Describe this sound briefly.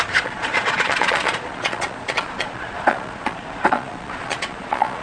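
Japanese quail dust bathing in a plastic tub of sand: irregular clicks and patters of flicked sand hitting the tub.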